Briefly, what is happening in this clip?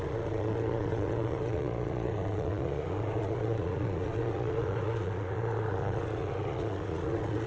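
Lawn mower engine running steadily while mowing, its pitch and loudness holding constant.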